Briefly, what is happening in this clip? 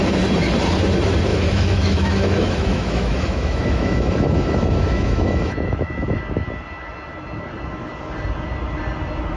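A long freight train of tank cars rolling past close by: a steady heavy rumble of wheels on rail with a clickety-clack of wheels over rail joints.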